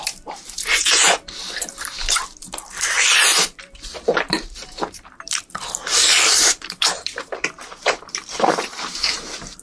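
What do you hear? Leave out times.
Close-miked mouth sounds of a person eating: chewing and biting in irregular bursts, first on a slice of pork belly.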